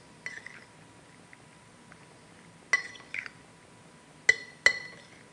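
Metal spoon clinking against a glass mixing bowl while stirring diced salsa: a soft scrape about half a second in, then a few ringing clinks, the two sharpest near the end.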